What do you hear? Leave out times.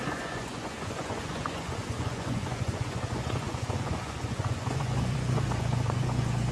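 Heavy rain falling on a tricycle sidecar's metal roof and plastic tarpaulin, heard from inside the sidecar as a steady hiss.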